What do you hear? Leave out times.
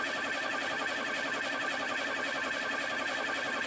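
1982 Ford F-100's 232 cu in (3.8 L) V6 being cranked over by its starter without firing.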